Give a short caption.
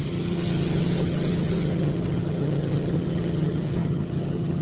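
Motorcycle engine running steadily while riding, heard from the rider's seat, with a low wind rumble on the microphone.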